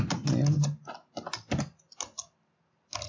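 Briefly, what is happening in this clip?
Computer keyboard typing in quick runs of keystrokes, broken by short pauses.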